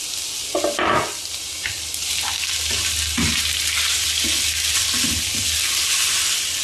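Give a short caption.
Shredded boiled chicken and sliced onions frying in oil in a nonstick pan with a steady sizzle.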